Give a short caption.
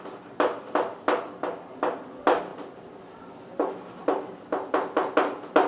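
Chalk writing on a blackboard: quick clusters of sharp taps and short scratches as each word is written, with brief pauses between the clusters.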